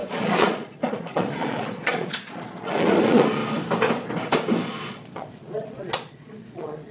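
Classroom bustle: students talking in the background, with several sharp knocks and clatters scattered through it.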